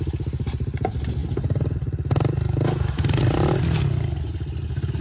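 Dirt bike engine running at idle close by with a fast, even pulse, its revs rising and falling briefly about three seconds in. A few sharp clatters and scrapes are mixed in.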